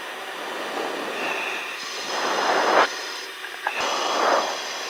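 Rushing hiss of an air-band radio channel between transmissions. The hiss swells twice, a high band of it cuts in and out sharply, and there is a short click about four seconds in.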